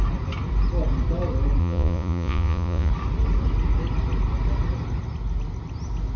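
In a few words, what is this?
diesel locomotive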